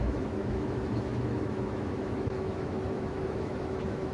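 Steady mechanical hum with one constant low tone and a rumble beneath it, unchanging throughout.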